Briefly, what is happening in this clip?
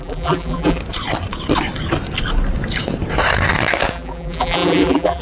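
Close-up crunching and chewing as a person bites into a disc of frozen foam ice: crisp crackly crunches with several louder bites spread through.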